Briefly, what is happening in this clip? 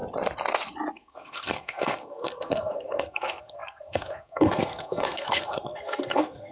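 Close-miked chewing of fish curry, with many irregular sharp crunches as a fish head and its bones are bitten and chewed.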